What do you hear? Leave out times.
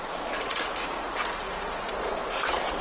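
Steady outdoor noise with a handful of sharp clicks and taps scattered through it.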